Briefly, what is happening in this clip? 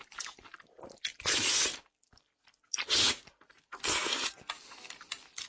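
Close-up eating sounds: sauced oysters sucked off the half shell and chewed, in about five loud slurps with wet smacks and clicks between.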